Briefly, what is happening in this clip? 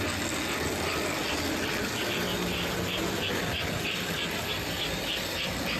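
American Flyer S-gauge model steam locomotives running around the layout, their motors and wheels on the metal track making a steady mechanical run with a fast, even ticking rhythm. About five sharp clicks stand out over it.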